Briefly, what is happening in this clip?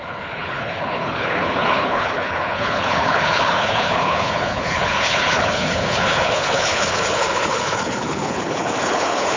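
Boeing 737 airliner's jet engines on landing approach, passing low overhead.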